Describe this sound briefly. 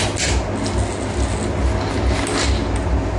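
Ryobi AD60 conventional sea-fishing reel being worked by hand: scattered light mechanical clicks and taps from its crank and levers.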